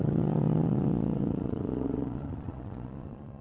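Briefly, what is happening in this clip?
Motor scooter engine running at low speed.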